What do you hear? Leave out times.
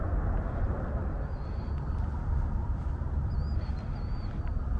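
Steady drone of highway traffic.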